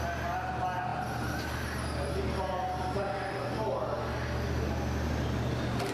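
Radio-controlled short course trucks racing: motor whine rising and falling over a steady low hum, with a voice over it.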